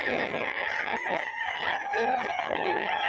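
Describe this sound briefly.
Many caged roosters crowing and clucking at once, a dense overlapping chorus of calls with no pause.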